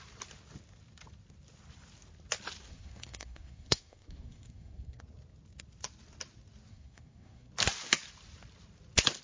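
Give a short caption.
Dry deadwood being worked by hand.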